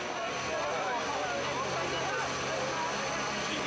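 Crowd chatter, many voices talking at once with no single speaker standing out, over a steady low mechanical hum.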